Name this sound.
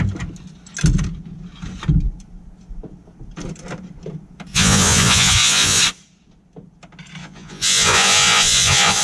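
compressed air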